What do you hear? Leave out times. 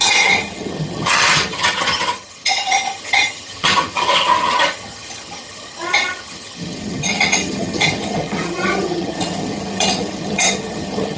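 Metal parts of an electric meat grinder clinking and clanking as they are handled and fitted together: scattered sharp metallic knocks.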